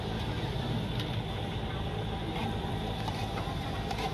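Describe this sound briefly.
Steady background of a busy outdoor street-food market: a continuous low rumble and hum with voices chattering in the background, and a few faint clicks.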